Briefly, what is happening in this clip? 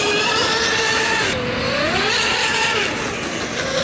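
Twin Sirius 1500kV brushless motors of an RC catamaran, each on 6S, whining as the boat runs on the water, their pitch rising and falling again and again as it accelerates and throttles back.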